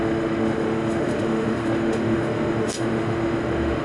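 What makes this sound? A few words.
folding knife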